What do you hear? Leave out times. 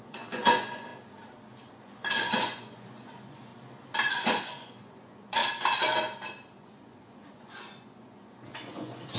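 Plates and pans clinking and clattering against each other and the dishwasher's wire lower rack as they are loaded, in about seven separate bursts.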